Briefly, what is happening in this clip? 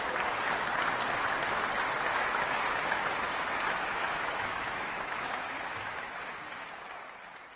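Audience applauding.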